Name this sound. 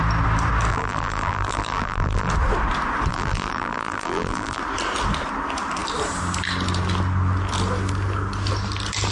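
rope climbing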